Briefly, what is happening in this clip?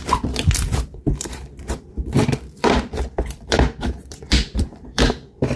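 Thick, fluffy slime being squeezed, stretched and poked by hand, giving bursts of crackling, crinkly clicks with quieter pauses between them.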